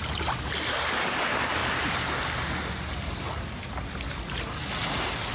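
Gentle waves lapping on a sandy beach: a soft wash of water swells about half a second in and eases off, over a steady low rumble.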